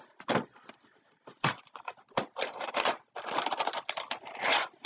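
Cardboard box and packaging being handled and rummaged through: several sharp knocks, then a stretch of crackling rustle in the second half.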